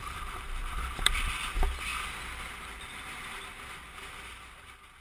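Wind rumble on a helmet-mounted camera and tyre noise from a downhill mountain bike rolling fast over a dirt road, with a couple of sharp rattles from the bike. The sound fades away and cuts to silence near the end.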